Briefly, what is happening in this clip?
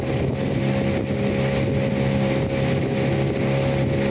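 Small motorboat's engine running steadily under way, with a constant droning note and the rush of water and wind past the hull.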